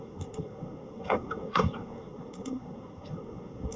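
Computer mouse clicking: a few soft, separate clicks, several in quick pairs, with two louder clicks about one and a half seconds in.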